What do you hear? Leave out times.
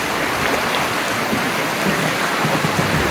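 Steady rushing of a moving river's water.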